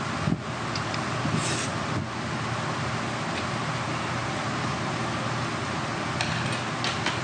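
Steady low hum and hiss of background noise, broken by a few short, sharp hissing sounds, one about one and a half seconds in and a couple near the end.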